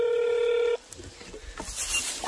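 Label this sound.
phone ringback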